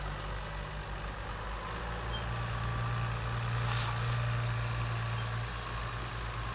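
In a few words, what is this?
tractor engine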